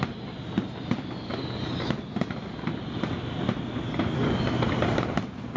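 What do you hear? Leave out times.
Fireworks finale: a dense barrage of aerial shells bursting, with bangs and crackling running into one another over a continuous rumble.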